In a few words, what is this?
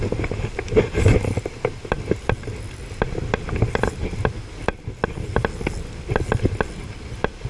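fishing reel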